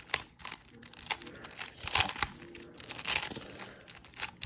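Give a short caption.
Plastic 3x3 speed cube's layers being turned by hand.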